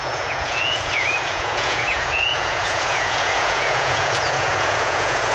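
A few short, high bird chirps between about a half and two and a half seconds in, over a steady background noise that grows slightly louder near the end.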